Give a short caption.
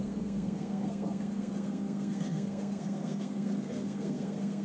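A steady low hum over an even hiss, with the faint scratch of a coloured pencil sketching on paper.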